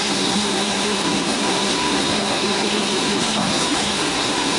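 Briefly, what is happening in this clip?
RepRap Huxley 3D printer printing, its stepper motors whirring as the extruder head moves over the part, with a steady high whine.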